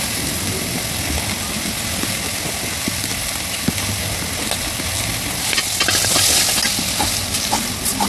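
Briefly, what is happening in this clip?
Meat frying and sizzling in an aluminium pot on a wood-fired stove while a metal spoon stirs it.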